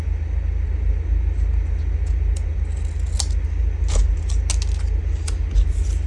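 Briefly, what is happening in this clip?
Scissors snipping and paper strips being handled on a table.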